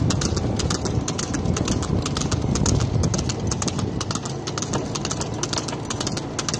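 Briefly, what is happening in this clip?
Buffalo (jhota) racing cart at speed.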